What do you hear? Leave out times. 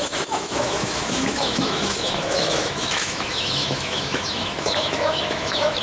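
Small birds chirping in the background, a rapid run of short, high chirps repeated over faint outdoor ambience, with a few scattered clicks.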